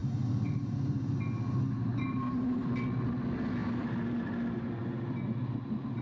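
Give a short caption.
Amtrak F40PH diesel locomotive arriving at the station with its engine running.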